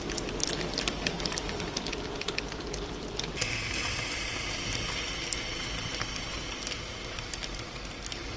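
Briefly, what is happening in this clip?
N-gauge model railway vehicles running: a steady, fine rattle and ticking of small wheels on track with the faint whine of their small electric motors.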